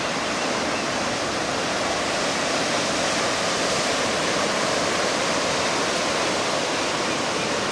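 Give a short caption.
Ocean surf breaking on rocks and beach far below, heard as a steady, even rush of noise with no single waves standing out.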